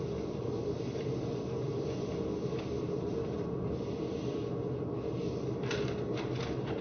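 Whiteboard eraser rubbing across the board, then a dry-erase marker writing in a few short, sharp strokes near the end, over a steady room hum.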